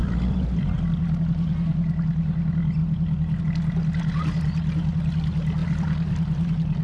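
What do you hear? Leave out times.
300 hp Mercury outboard on a bass boat running steadily at idle as the boat is eased up to its trailer at the ramp.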